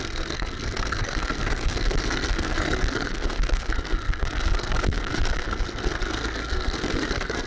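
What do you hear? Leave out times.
Go-kart engine running as the kart laps, heard from a camera mounted on the kart.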